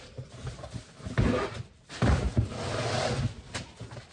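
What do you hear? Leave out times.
Belongings being handled and moved about: irregular knocks, thuds and rustling, with footsteps, in a small echoing room.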